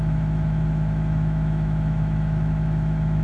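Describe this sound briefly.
An engine idling steadily, a constant hum with an even drone that never changes.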